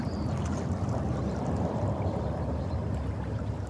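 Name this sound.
wind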